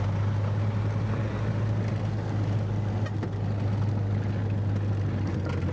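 A small four-seat high-wing propeller plane's engine running with a steady low drone, heard from inside the cabin.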